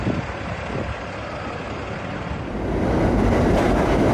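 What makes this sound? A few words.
subway train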